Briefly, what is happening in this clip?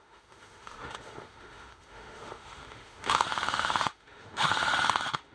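Airsoft replica rifle firing on full auto in three rapid bursts.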